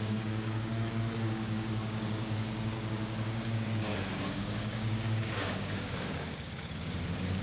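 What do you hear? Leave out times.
Zero-turn riding mower's engine running steadily while it cuts thick pasture grass.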